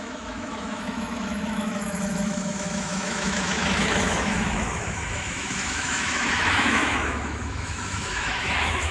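Cars and a van driving past on the road: an engine hum at first, then the engine and tyre noise of passing vehicles swelling and fading about three times, loudest about six and a half seconds in.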